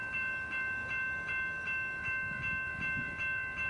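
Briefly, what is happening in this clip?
Railroad grade-crossing warning bell ringing in rapid, evenly spaced strokes.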